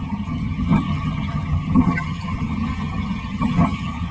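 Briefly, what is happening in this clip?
Laser Bahia sailing dinghy's hull running fast through chop.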